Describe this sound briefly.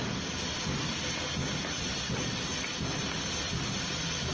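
Steady workshop machinery noise.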